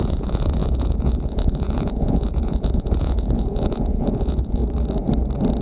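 Wind buffeting the microphone of a bicycle-mounted camera while riding at race speed, a steady deep rumble mixed with road and tyre noise.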